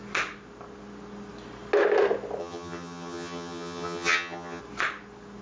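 Chef's knife chopping baby carrots on a wooden cutting board: about five sharp knocks of the blade on the board, spaced irregularly, the loudest a little under two seconds in.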